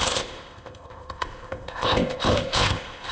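Cordless brushless impact wrench hammering rapidly on a nut for about a second, drawing a new wheel stud into the axle hub flange through a stack of washers. It is followed by scattered knocks and clanks and another brief burst just before the end.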